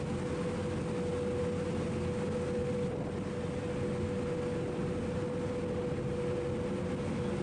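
The car ferry Queenscliff's engines run in a steady low drone with a constant whine as it manoeuvres into its berth, its propellers churning the water.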